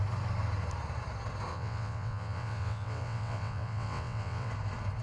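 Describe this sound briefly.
Engine of a tracked armoured vehicle running loud, its pitch rising and falling as it revs while driving.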